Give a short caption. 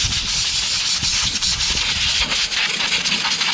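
Compressed-air blow gun blasting debris out of a lawnmower engine's auto-choke and primer area: a few short hissing bursts of air.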